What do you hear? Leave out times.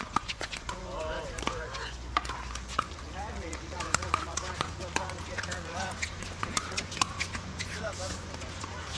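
Pickleball paddles hitting plastic balls: many sharp, irregular pocks from this and the surrounding courts, under scattered background voices.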